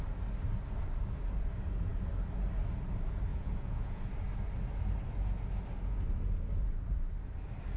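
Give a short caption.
Cabin sound of a 2018 Volvo XC90 D5 being driven at low road speed: a steady low rumble of its four-cylinder diesel engine and tyre noise, heard from inside the car.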